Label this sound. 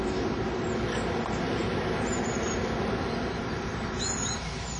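traffic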